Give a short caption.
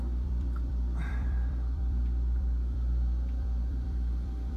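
Steady low machinery hum in a boat's engine room, with a couple of faint knocks from the camera being handled.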